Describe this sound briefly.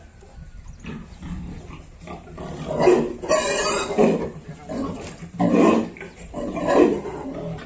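Pigs in a pen, a boar with gilts, giving a series of short grunts and calls.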